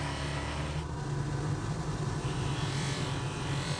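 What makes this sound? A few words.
polishing machine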